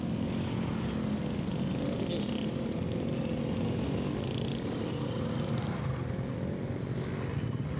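Motorcycle and motorcycle-sidecar tricycle engines running as they pass close by, with a sharp click near the end.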